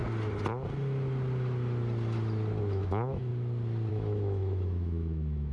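Mazda NB Miata four-cylinder engine through an M2 Motorsport exhaust, heard at the tailpipe: revs falling steadily as the car slows, with two quick throttle blips on downshifts, about half a second in and a little past two and a half seconds in.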